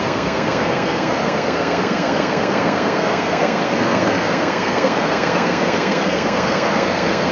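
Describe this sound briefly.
Steady rush of river water pouring over small rapids, continuous and unbroken.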